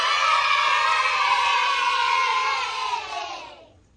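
A group of children's voices cheering together in one long drawn-out shout that starts suddenly, holds for about three seconds, then drops in pitch and fades out near the end.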